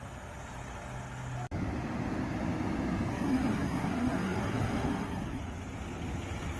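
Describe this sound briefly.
Mack rear-loader garbage truck's diesel engine running at a steady raised speed while a worker loads the rear hopper.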